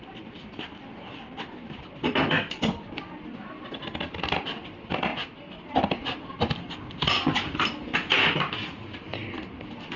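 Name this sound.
scissors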